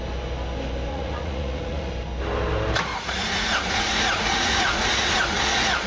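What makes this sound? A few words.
starter motor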